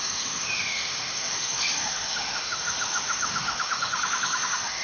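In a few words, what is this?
birds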